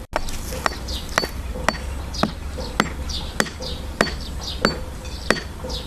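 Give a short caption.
Hatchet striking the tops of upright bamboo tubes, driving them into the ground.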